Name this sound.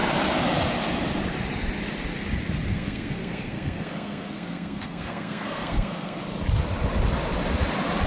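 ocean waves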